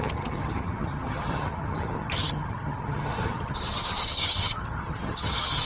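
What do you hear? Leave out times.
Aerosol spray paint can spraying onto a wall in hissing bursts.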